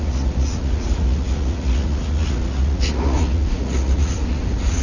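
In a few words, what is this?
pencil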